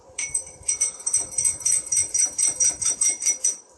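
Metal spoon clinking against the inside of a drinking glass while stirring water: quick, even clinks, about five a second, each leaving a short glassy ring, stopping shortly before the end.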